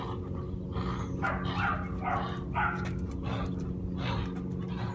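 A dog making a string of short, rough, irregularly spaced sounds, over a steady low background hum.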